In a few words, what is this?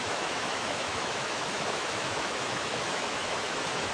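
river water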